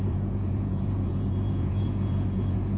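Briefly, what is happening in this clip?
Steady low hum, like a motor running, that creeps up slightly in level.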